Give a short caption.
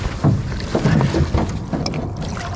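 Knocks and thumps on a small fishing boat while a big catfish is landed, over a low rumble of wind on the microphone.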